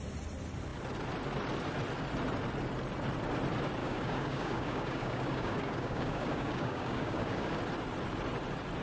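Wind buffeting the microphone, then, after an abrupt change about half a second in, the steady dense hiss of a heavy downpour pelting the ground.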